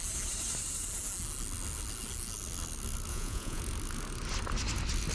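Steady outdoor rumble and hiss on an action-camera microphone, then a few sharp clicks near the end as a hand takes hold of the spinning reel to start the retrieve.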